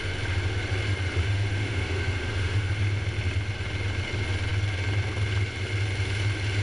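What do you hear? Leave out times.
Helicopter running at flight power as it lifts off and climbs away, heard from a camera fixed to its fuselage: a steady low drone with a constant high whine on top.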